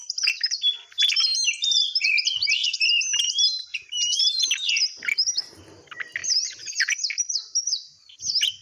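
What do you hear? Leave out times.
Many small cage birds chirping and twittering at once, quick high calls overlapping almost without a break.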